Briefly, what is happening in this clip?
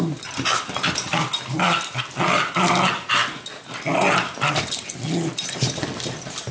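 A puppy growling in play: a long run of short, irregular growls and grunts.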